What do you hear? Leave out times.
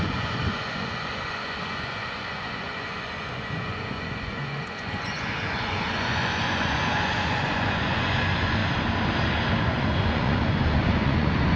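Jet airliner engines at taxi power, a steady whine made of several high tones.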